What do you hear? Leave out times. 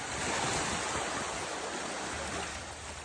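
Small waves washing onto a sandy shore, with wind buffeting the microphone.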